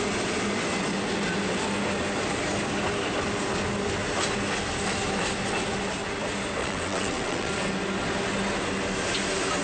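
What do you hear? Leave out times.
A CSX intermodal freight train's double-stack container well cars rolling past, with a steady, loud noise of wheels running on the rails.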